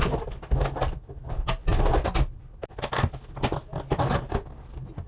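A new replacement window frame being pushed and shifted into its rough opening, knocking and scraping against the opening and the flashing in an irregular run of clicks and bumps. It is a tight fit around the flashing.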